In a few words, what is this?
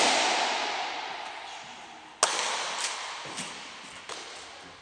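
baseball pitch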